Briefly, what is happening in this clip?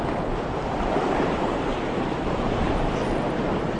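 Sea waves washing and splashing close by, with wind noise on the microphone.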